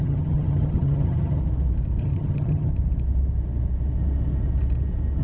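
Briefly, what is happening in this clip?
Car driving on a road, heard from inside the cabin: a steady low rumble of engine and tyres, with a few short knocks from the front of the car. These knocks are the unexplained front-end noise being listened for.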